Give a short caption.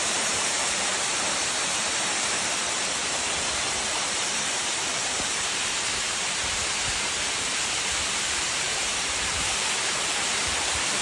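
Waterfall cascading over granite ledges: a steady, even rush of falling water.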